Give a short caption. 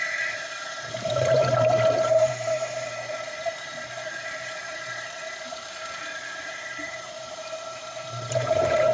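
Scuba diver breathing through a regulator underwater.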